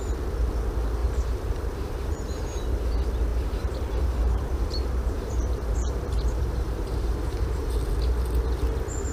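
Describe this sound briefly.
Steady river flow and wind rumbling on the microphone.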